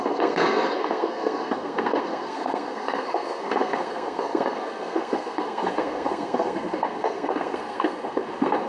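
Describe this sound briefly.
Fireworks display: continuous crackling and popping from shell bursts.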